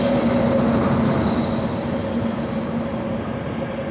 S Friedrichstraße, Mitte, Berlin, Deutschland - S Friedrichstraße track 2, Berlin - train passing
S Friedrichstraße track 2, Berlin - train passing. [I used the Hi-MD-recorder Sony MZ-NH900 with external microphone Beyerdynamic MCE 82]